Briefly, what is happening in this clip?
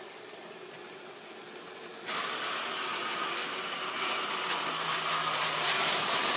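Model train running on the layout: the locomotive's electric motor hums and the wagon wheels rumble along the sectional track.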